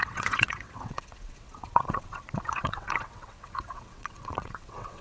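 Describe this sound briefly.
Underwater water noise on a submerged action camera: gurgling, rushing water that comes in several surges, with scattered clicks and one sharp knock late on.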